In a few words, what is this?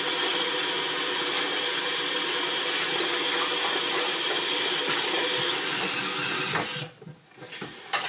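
running water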